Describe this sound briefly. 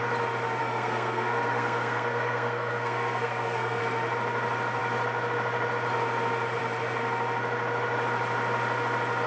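A 13x40 metal lathe running steadily under power with a constant whine, while a boring bar cuts a bevel into the inside edge of a bushing sleeve.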